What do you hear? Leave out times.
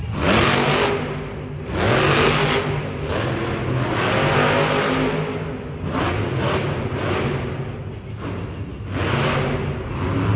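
Monster truck's supercharged, methanol-burning engine revving hard, its pitch climbing and dropping again and again.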